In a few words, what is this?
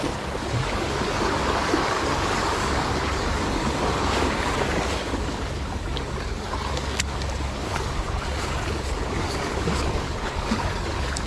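sea waves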